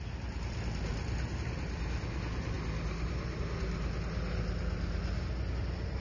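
Caterpillar hydraulic excavator's diesel engine running steadily, growing louder about half a second in as the boom and arm are moved.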